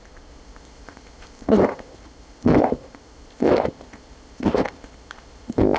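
Water gulped from a glass, close-miked: five loud swallows about a second apart.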